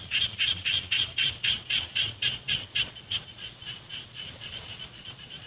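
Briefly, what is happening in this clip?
Small rice-paddy frogs (khiat ja na) calling in fast trains of clicking pulses, in several bouts that swell and fade.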